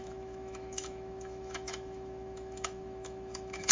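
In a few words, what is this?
camera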